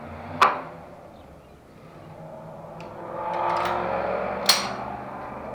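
Two sharp knocks, about a second in and near the end, with a rubbing, scraping noise that swells up between them as the sill board and its metal brackets are handled.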